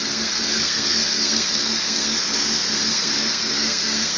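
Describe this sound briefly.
Pressure washer's engine running steadily with a regular pulse, under the hiss of its spray blasting a concrete wall.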